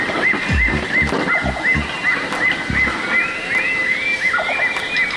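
Animal calls: a short arched chirp repeated evenly about three times a second, with other brief chirps and a few low thuds.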